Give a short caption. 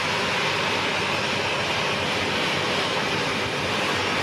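Jet engines of a Boeing 737 at taxi idle as it rolls onto its stand, heard through window glass as a steady rush of noise.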